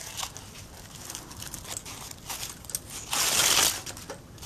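A fabric strip rustling as it is wrapped around a plastic ring by hand, with faint scattered clicks and a louder swish about three and a half seconds in as the strip is pulled through.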